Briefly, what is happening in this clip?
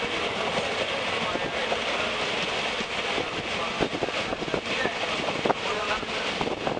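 Passenger train running, heard from a window seat inside the carriage: a steady rumble and rush of air, with irregular knocks from the wheels on the rails.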